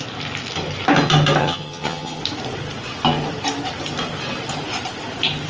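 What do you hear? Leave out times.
Besan-battered papaya pakoras deep-frying in hot oil in a kadai, a steady sizzle.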